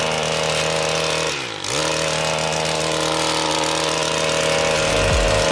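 Handheld petrol brushcutter running at high revs. About one and a half seconds in, the engine speed dips briefly and then picks straight back up.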